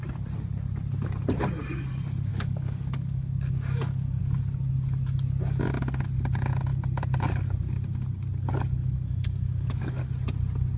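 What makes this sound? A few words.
aircraft engine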